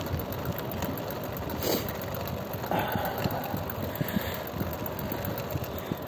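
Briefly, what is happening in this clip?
A vehicle engine running steadily on the move, with a few sharp knocks or clicks along the way.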